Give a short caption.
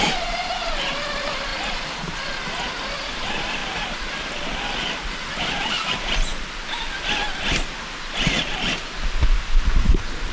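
Electric motors and gear drivetrains of two radio-controlled scale rock crawlers whining in bursts as they climb.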